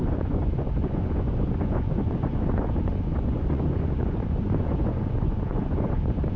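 Steady rain and wind, with wind rumbling on the microphone.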